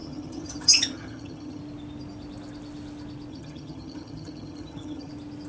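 A lovebird gives one loud, short, shrill call about half a second in. Underneath run a faint, fast ticking chatter and a steady low hum.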